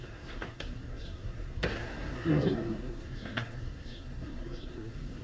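Outdoor ambience: a small bird chirping repeatedly, about two short chirps a second, over a low steady background noise, with a few sharp knocks and a brief louder low sound about two seconds in.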